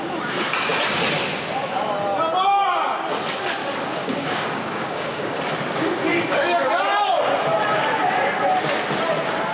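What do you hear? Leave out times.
Ice hockey game in play in an indoor rink: repeated thuds and knocks of the puck, sticks and players against the boards, with spectators' voices calling out.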